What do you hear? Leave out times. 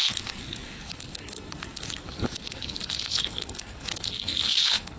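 Dry straw burning, crackling with many small pops, with about six brief louder surges as the fire flares.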